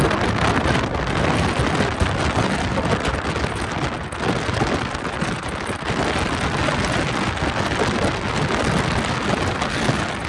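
Strong wind rushing and buffeting over a phone microphone held out of the window of a fast-moving car, a loud steady roar of air.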